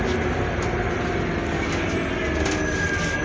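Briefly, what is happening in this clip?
Interior of a Scania Citywide CN280UB CNG city bus under way.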